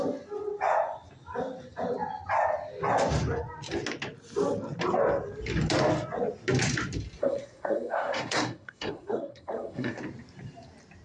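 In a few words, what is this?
dog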